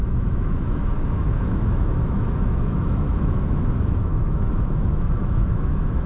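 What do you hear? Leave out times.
Car driving on town streets: steady low rumble of engine and tyre noise.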